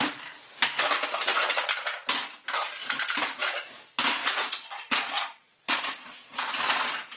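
Crushed aluminium cans clattering and scraping as they are scooped off a concrete floor by hand and dropped into a bucket, in several bursts of rattling with short pauses between.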